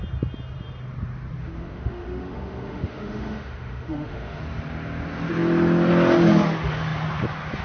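Old Japanese car with a loud aftermarket muffler accelerating hard past, its exhaust note rising in pitch with a brief dip midway, loudest about two-thirds of the way in, then fading as it drives off. Wind buffets the microphone near the end.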